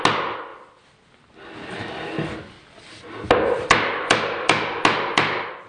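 Hammer or mallet tapping a wooden stool's stretcher and legs home during assembly: two taps at the start, then a quicker run of six taps about two and a half a second, each ringing briefly in the wood. A softer, noisy sound fills the gap between them.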